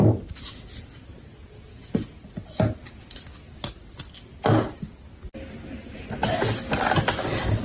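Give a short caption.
3D-printed plastic ski parts clicking and knocking as they are handled and fitted together, with a small screwdriver driving screws into the plastic; a few sharp knocks stand out.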